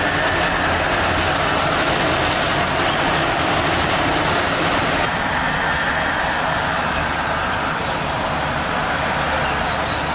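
Steady road traffic noise with a low hum underneath, a little quieter from about five seconds in.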